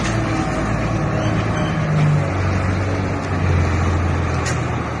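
Dump truck's diesel engine running at low revs as the truck slowly reverses, a steady low drone.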